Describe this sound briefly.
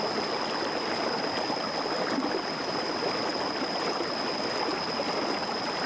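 Steady rushing of a shallow, rocky stream.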